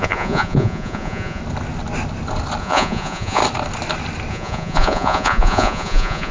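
Baseball card packs and cards being handled on a table: scattered light clicks and crinkling rustles as a pack is taken out of its box and turned over in the hands.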